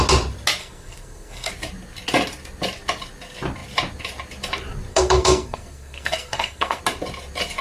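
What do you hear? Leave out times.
A spoon scraping and tapping chopped onion and garlic out of a plastic tub into a stainless steel pot: a string of irregular light taps and knocks.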